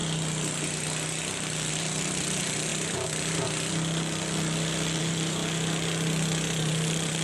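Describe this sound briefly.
Small garden pulling tractor's engine running steadily under load as it drags a weight-transfer pulling sled.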